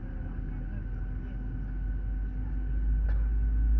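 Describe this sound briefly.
Cabin noise inside a Boeing 737-800 as it begins to move off the stand.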